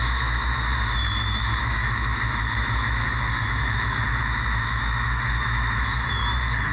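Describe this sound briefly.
Electric motors and propellers of a Tarot hexacopter whining steadily, heard from a camera mounted on the frame, over a heavy low rumble.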